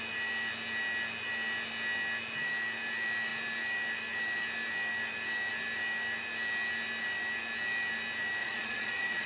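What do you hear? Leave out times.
CNC milling machine cutting aluminium with a 14 mm end mill: a steady high whine of spindle and cut.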